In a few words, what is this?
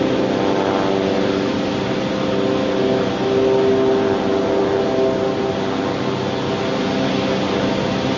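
drone hum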